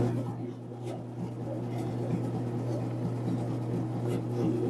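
Electric dough-kneading machine running, its motor giving a steady low hum while it works the pasta dough, with light irregular knocks from the dough and machine.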